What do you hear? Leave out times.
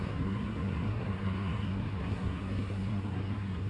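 Massey Ferguson 31 combine harvester running steadily while harvesting oats, its engine and threshing machinery making a continuous mechanical hum that grows slightly louder as the machine approaches.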